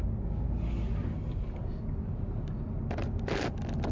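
Steady low road and engine rumble heard from inside a moving car. Near the end come a few clicks and a short rustle as the handheld camera is moved and turned.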